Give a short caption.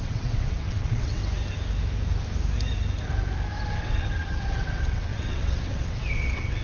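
Outdoor background.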